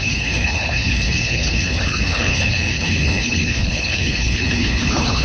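A chorus of night insects such as crickets: a steady, high-pitched trill that doesn't change, over a low rumble.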